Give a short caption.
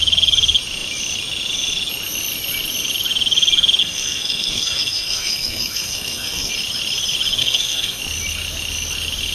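Night chorus of insects.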